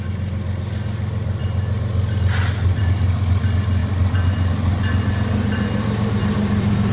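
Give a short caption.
Norfolk Southern diesel freight locomotives passing close by, their engines rumbling steadily.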